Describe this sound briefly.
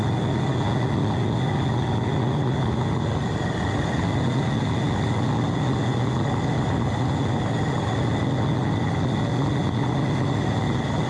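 High-velocity diesel burner firing into a small homemade foundry: a loud, steady rush of flame and compressed air, with a thin steady high whistle above it.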